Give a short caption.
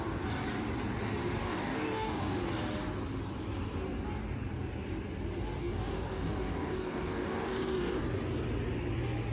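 Race car engines running on a dirt oval, heard from the grandstand, their pitch slowly rising and falling as the cars go around the track.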